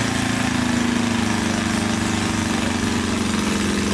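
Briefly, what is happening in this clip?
Miniature in-line four-cylinder model engine, a hand-built replica of the Gipsy Moth aero engine, running steadily with a rapid even firing beat.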